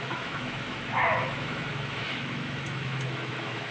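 Pot of fish and pork soup bubbling at a steady boil, with one brief, louder sound a little over a second in.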